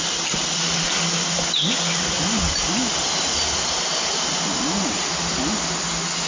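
Steady high-pitched drone of insects in the surrounding bush, with a short bird chirp at the start and another about one and a half seconds in.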